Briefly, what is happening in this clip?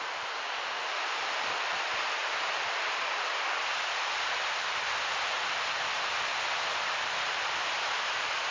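Mountain river rushing over a low concrete weir and through rocky rapids: a steady hiss of whitewater.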